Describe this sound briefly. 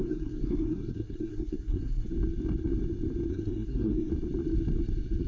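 Wind buffeting the nest camera's outdoor microphone: a heavy, gusting low rumble that rises and falls.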